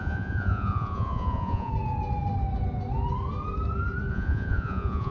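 A siren wailing, its pitch sliding slowly up and down in long sweeps, about one and a half cycles, then cutting off abruptly near the end. A steady low rumble of street noise runs underneath.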